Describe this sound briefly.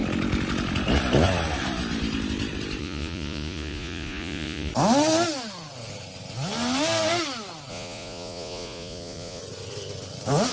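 Two-stroke chainsaw cutting wood.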